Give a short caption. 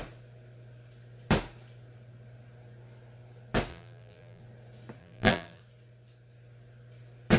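A child beating a toy action figure against something.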